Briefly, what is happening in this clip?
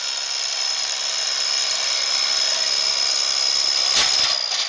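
Fiat 55-56DT tractor's diesel engine running hard at high revs, with a steady high-pitched whine over the engine noise.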